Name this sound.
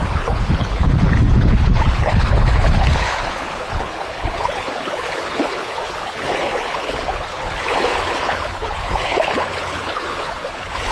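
wind and waves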